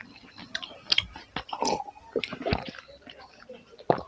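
Soft, close-miked chewing of food with wet mouth clicks and lip smacks.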